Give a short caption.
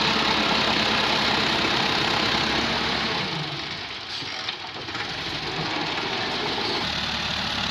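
Massey Ferguson tractor diesel engines running as they push earth with a front blade.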